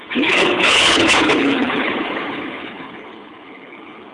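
Ford 5.0 HO V8 revved once, rising about a third of a second in and falling back over the next two seconds to a steady idle, heard through a custom H-pipe and Flowmaster mufflers with no catalytic converters.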